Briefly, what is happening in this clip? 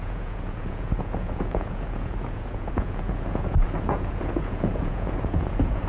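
Horses' hooves galloping in an irregular clatter.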